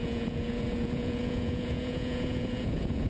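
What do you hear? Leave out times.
Subaru Impreza WRX STI's turbocharged EJ25 flat-four, heard from inside the cabin under hard driving.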